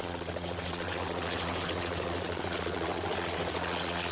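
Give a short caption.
Helicopter running, its rotor beating fast and evenly over a steady low engine drone.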